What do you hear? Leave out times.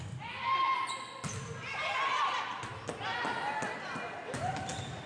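A volleyball being struck and bouncing on a hardwood gym floor.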